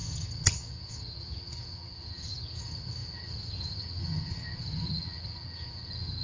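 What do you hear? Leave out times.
Insects in the forest keep up a steady, high-pitched drone without a break.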